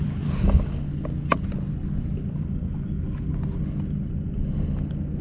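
Steady low engine hum, like a boat motor running, with a few short sharp clicks and knocks.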